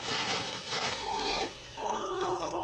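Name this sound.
baby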